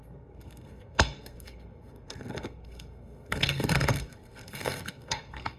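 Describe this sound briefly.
A deck of tarot cards being shuffled and handled by hand: short rustling bursts of cards sliding against each other.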